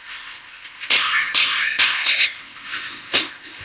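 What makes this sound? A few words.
angle grinder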